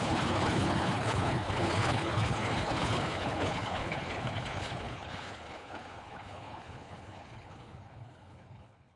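A train of coaches with a Class 33 diesel locomotive on the end rolls past and away, its wheels running on the track, and fades steadily as it recedes. The sound cuts off shortly before the end.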